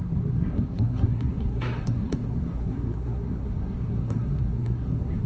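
A spoon patting and scraping damp dirt in a plastic container, with a few light clicks against the plastic, over a steady low hum.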